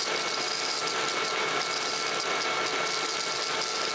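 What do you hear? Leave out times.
Hoover WindTunnel Self-Propelled bagless upright vacuum (Model U6630) running steadily with a fixed motor whine, its hose and crevice tool sucking up small debris from carpet, with bits rattling up the hose.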